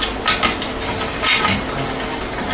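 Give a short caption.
Irregular light clicks and taps of small metal fittings being handled as a dome nut is screwed onto a threaded mounting stud.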